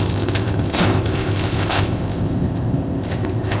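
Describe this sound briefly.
Plastic shrink wrap being torn and peeled off a VHS tape case.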